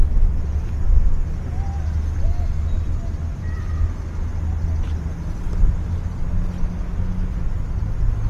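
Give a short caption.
Outdoor ambience on a city walk: a steady, fluctuating low rumble.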